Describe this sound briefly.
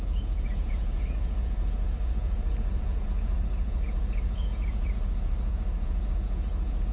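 Diesel-electric locomotive idling at a standstill, a steady low rumble. Over it, insects buzz in a fast high pulsing, with a few short bird-like chirps here and there.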